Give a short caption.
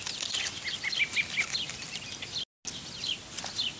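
Wild birds chirping and singing outdoors: dense short high chirps throughout.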